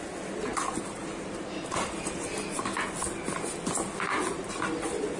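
Risen bread dough being kneaded again by hand in a steel bowl: scattered light knocks and clinks against the bowl, roughly one a second.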